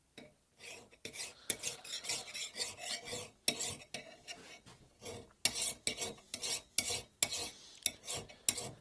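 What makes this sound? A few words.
file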